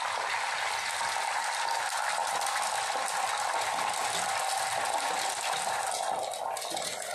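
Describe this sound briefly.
Beaten egg poured into hot oil in a frying pan, sizzling loudly the moment it lands as it fries into an omelette.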